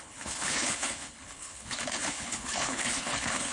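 Shopping bag rustling and crinkling as items are pulled out of it, a dense run of small crackles that gets busier about halfway through.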